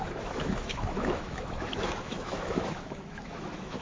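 Shallow river water splashing and lapping close by, with irregular small splashes that are busiest in the first three seconds, and wind on the microphone.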